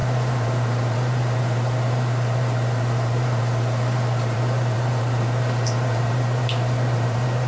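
Steady low hum with a light hiss, the room's background noise, unchanged throughout; two faint ticks about six and seven seconds in.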